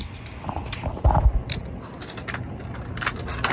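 Plastic Lego pieces being handled: scattered small clicks and rattles, with a louder knock about a second in and another near the end.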